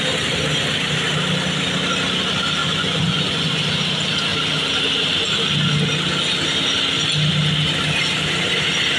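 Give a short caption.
Asphalt paver's engine running steadily under a strong, even hiss.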